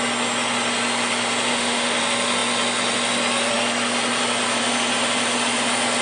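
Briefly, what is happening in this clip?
Knockoff rotary tool fitted with a fresh abrasive cutoff disc and mounted as a lathe tool post grinder, running steadily at speed as it cuts a hardened steel dowel pin.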